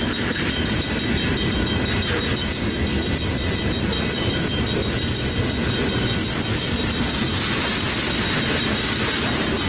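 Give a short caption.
Tank cars of a freight unit train rolling past in a continuous steady clatter of wheels over the rails, with steady high-pitched ringing tones above it.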